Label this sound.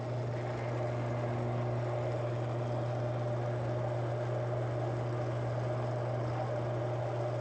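drill press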